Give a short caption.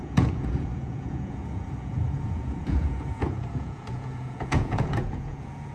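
McNeilus rear-loader garbage truck on a Mack TE chassis: the diesel engine idles amid scattered knocks and bangs of containers.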